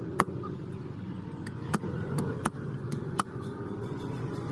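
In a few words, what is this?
metal tools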